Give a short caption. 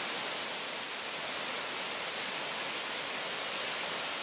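Rushing white water of Huka Falls, loud and even.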